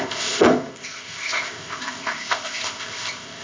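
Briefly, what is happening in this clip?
A small cardboard box handled and opened by hand.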